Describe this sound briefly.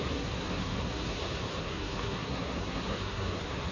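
Ferry's engine running steadily under the rush of the churning wake behind the stern, a loud, even noise with a low hum.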